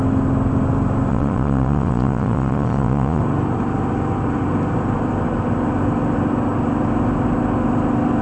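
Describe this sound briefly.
Pontiac Fiero engine heard from inside the cabin at track speed, with road and wind noise.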